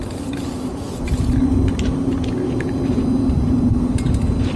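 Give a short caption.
Aerosol spray-paint cans hissing in many short, irregular bursts, over a steady low hum and rumble.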